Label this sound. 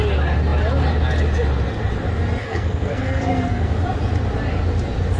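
bus engine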